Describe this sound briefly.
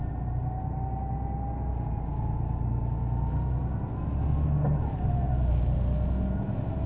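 Setra S 315 NF bus's engine and ZF gearbox accelerating.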